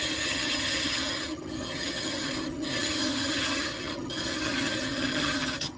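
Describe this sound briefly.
Gouge cutting a spinning apple-wood blank on a wood lathe.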